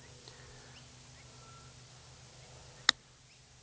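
A 48-degree pitching wedge striking a golf ball on a chip shot: one sharp click about three seconds in, over a faint low hum.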